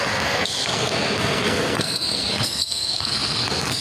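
A basketball being dribbled on a hardwood gym floor during a game, with sneakers squeaking on the court in the second half.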